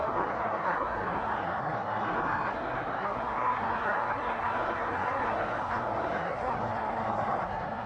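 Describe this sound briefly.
Steady noise of motorway traffic: tyres and engines of lorries and cars passing at speed.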